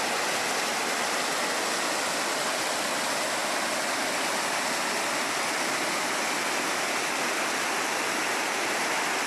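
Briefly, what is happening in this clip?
White water of a waterfall cascade pouring into a stream pool, a loud, steady rush of water close to the microphone.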